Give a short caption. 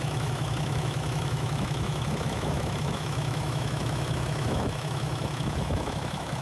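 Kenworth T680 heavy-truck diesel engine idling steadily, heard up close in the open engine bay. It is run just after a new EGR flex pipe has been fitted, to listen for exhaust leaks.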